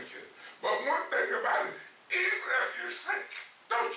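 Speech only: a man preaching a sermon in short, loud phrases with brief pauses between them.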